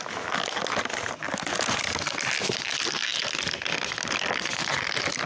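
Clear plastic toy packaging crinkling and crackling as it is handled and worked open, a busy stream of small clicks and pops that gets louder about one and a half seconds in.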